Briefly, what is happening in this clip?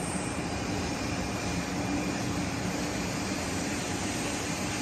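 JR West 500-series Hello Kitty Shinkansen train pulling in along a station platform.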